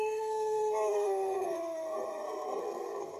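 Pelung rooster's long, drawn-out crow, held on one steady pitch, then dipping slightly and turning rough and hoarse before cutting off suddenly near the end.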